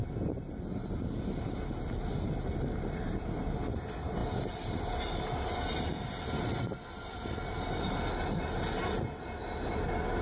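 Twin WDG-4 diesel-electric locomotives running light and approaching, their two-stroke 16-cylinder EMD engines giving a steady low rumble that grows louder toward the end. Near the end a hiss of wheel and rail noise joins in as they draw close.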